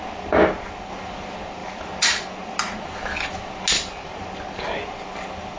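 Metal tablespoons clinking and scraping against each other as muffin batter is scooped and pushed into paper cups. One sharp clink comes just under half a second in and is the loudest. Three or four lighter clicks follow over the next few seconds.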